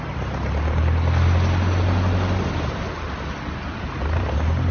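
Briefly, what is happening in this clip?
Narrowboat engine running under load while the boat manoeuvres, its propeller churning the water at the stern.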